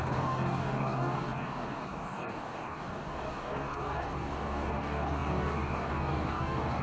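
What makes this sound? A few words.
truck engine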